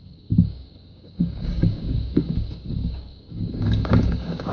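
A flat cardboard mailer box handled and opened by hand: a dull knock about half a second in, then irregular light knocks and cardboard scraping that grow busier near the end.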